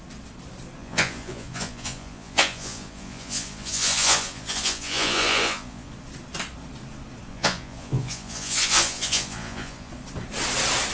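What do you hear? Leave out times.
Hockey card packs being opened and the cards handled: irregular rustles, flicks and light taps of cardboard cards and foil pack wrappers.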